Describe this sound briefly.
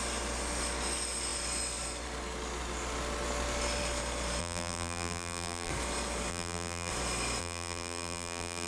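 Steady running noise of machine-shop machinery, with high steady whining tones over a continuous hiss.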